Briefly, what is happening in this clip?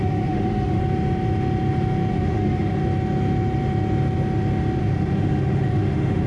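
Boeing 777-300ER's GE90 turbofan heard from inside the cabin during the climb: a steady, loud roar with a constant whine over it.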